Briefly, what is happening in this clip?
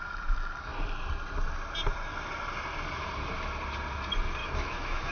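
Motorcycle running along a dirt road with low wind buffeting on a helmet-mounted camera's microphone.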